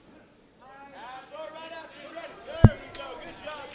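Background voices calling out, starting about half a second in after a brief lull, with one sharp thud, the loudest sound, about two and a half seconds in.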